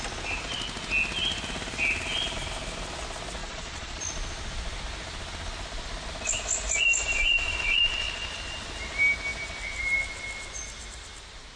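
Forest ambience: birds calling in short chirping phrases, a few near the start, a louder cluster past the middle and a falling whistle near the end, over a faint steady insect drone.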